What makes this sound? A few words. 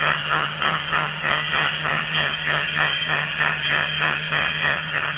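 locomotive sound system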